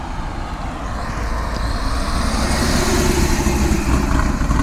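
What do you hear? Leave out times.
C5 Corvette with a supercharged LSA V8 accelerating hard at wide open throttle.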